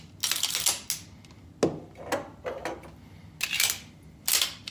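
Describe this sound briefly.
Ed Brown 9mm 1911 pistol and its steel magazines handled on a wooden workbench: about a dozen sharp metal clicks and clacks at irregular intervals, as magazines are set down and picked up and the pistol is handled.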